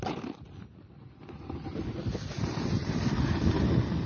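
Wind rushing over a handheld phone's microphone and a snowboard sliding on groomed snow, growing louder from about one and a half seconds in as the rider picks up speed. There are a few knocks from handling the phone near the start.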